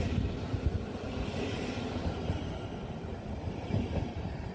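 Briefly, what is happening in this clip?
Passenger coaches of an intercity train rolling past at a platform, a dense steady rumble with occasional sharp wheel clicks.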